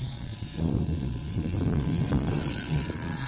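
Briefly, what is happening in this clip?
Small 26cc two-stroke petrol engine of a 1:5 scale Baja RC car running and revving up and down as it is driven, holding a steady note between the revs.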